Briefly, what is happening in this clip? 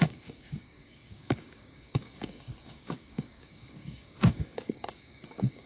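Scattered sharp clicks, crackles and rustles of something being handled.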